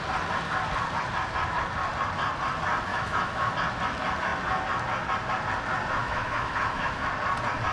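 Model train running on its track, heard close up from a car of the train itself: a steady rattling whir of small wheels on rails and the running motor, fluttering rapidly in level.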